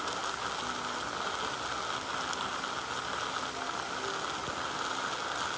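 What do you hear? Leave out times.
Stovetop espresso maker on a small wood stove brewing with a steady hiss as coffee pours from its spout into an enamel mug.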